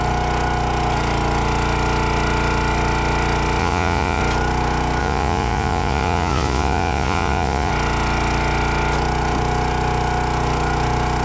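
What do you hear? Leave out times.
Gas engine of a 25-ton Countyline log splitter running steadily while firewood is split.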